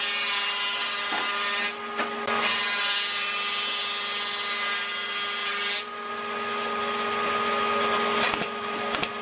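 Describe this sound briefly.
An electric woodworking power tool running with a steady motor whine while cutting wood; the cutting noise comes and goes a few times, with scattered sharp knocks.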